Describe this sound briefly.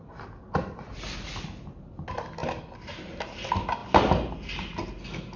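Handling sounds of a car power inverter being taken apart: scattered taps, knocks and short scrapes as its casing and parts are moved.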